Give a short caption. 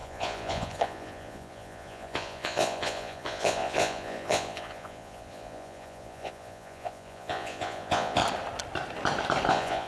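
Paintball markers firing.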